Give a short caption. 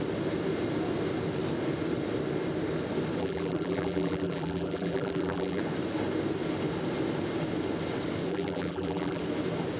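Steady engine and rushing-air noise inside the passenger cabin of a Boeing 777-200ER on final approach, even and unchanging throughout.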